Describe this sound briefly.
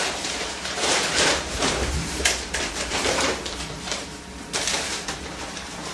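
Stalosan powder being poured from its sack into a STIHL backpack sprayer's tank, with the sack rustling.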